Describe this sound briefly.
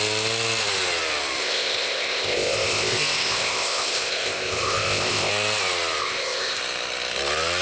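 Gas chainsaw cutting dead white oak. It revs up and drops back in a series of short rises and falls.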